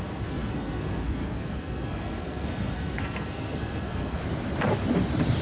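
Steady low road rumble inside a moving car, its tyres running on a wet road. A single sharp knock about four and a half seconds in.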